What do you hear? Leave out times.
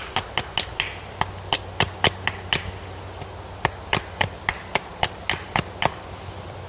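Small hatchet taking short chopping strokes at a wooden stick held upright on a stump, shaping it into a splitting wedge.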